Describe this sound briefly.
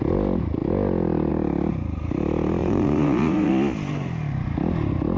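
Yamaha YZ250F four-stroke single-cylinder motocross bike engine heard on board while riding, its pitch rising and falling over and over with throttle and gear changes.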